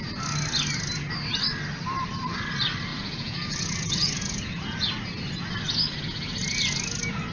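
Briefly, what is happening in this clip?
Small songbirds chirping over and over, many short high chirps.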